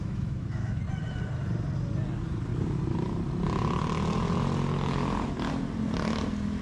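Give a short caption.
A motor engine running steadily throughout.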